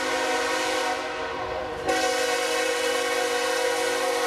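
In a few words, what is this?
train horn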